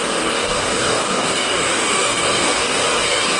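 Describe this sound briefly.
Electric hand mixer whipping egg whites into meringue in a plastic bowl.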